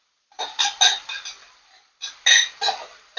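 Steel container clinking and knocking against a steel pan as cooked rice is tipped and tapped out into the vegetables: a run of short sharp knocks about half a second in, and more near the end.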